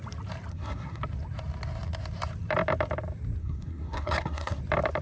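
Fillet knife cutting through a chunk of gizzard shad on a plastic cutting board: a few short scraping strokes around three seconds in and two more near the end, over a steady low rumble.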